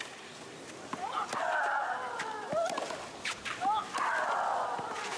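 Tennis rally on a clay court: the ball is struck back and forth, with sharp racket hits about every second and a half and short vocal grunts from the players on some of the shots.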